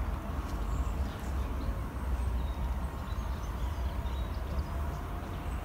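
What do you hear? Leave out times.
Outdoor ambience: a low, uneven rumble with scattered faint bird chirps.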